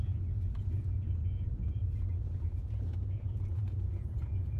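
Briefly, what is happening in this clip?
Steady low road and engine rumble of a car driving, heard from inside the cabin.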